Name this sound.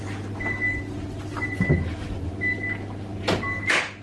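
oven timer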